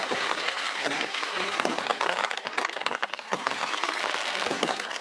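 Aerial fireworks going off in quick succession: a dense, unbroken crackle of many small sharp pops from crackling shells bursting overhead.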